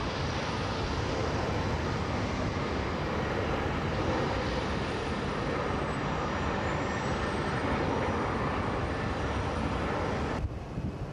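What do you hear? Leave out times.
Boeing 737 twin jet engines running loud and steady as the airliner rolls along the runway.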